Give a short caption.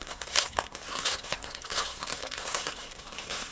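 Thin plastic packaging crinkling and rustling as it is pulled open and an item is slid out of it, a run of irregular crackles.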